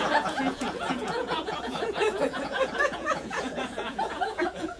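A small audience laughing and chuckling, the laughter loudest at first and dying away gradually.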